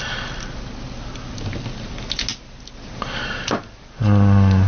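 Light clicks and taps of a small metal spatula and a plastic blister pack on a cutting mat as epoxy putty is cut. Near the end comes a short low steady hum, under a second long and louder than the taps.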